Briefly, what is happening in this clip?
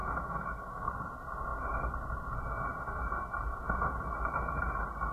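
Wood fire burning in a fireplace behind its glass door: a steady rushing hiss with a couple of faint crackling pops.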